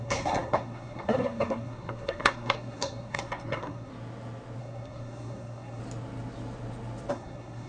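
Hard colouring supplies clattering and clicking as they are picked through and handled, a quick cluster of sharp clicks for a few seconds and one more click near the end, over a steady low hum.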